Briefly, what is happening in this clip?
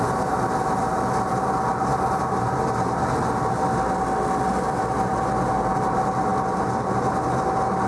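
Tractor-driven Wakely 1240 Mobile crimper running steadily while crimping maize and discharging it up its elevator: a constant mechanical rumble and rattle with a steady whine over it.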